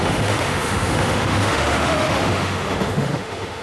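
JR Shikoku 2700 series diesel express train passing close by at speed, its wheels clattering over the rail joints. The sound swells to a peak about two seconds in, then starts to fade as the train moves away.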